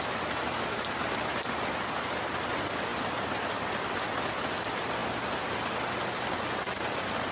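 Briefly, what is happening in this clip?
Steady heavy rain falling: an even hiss with scattered sharp drop clicks.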